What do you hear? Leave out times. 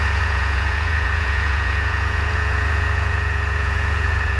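Paramotor engine and propeller running steadily in flight, with an even drone.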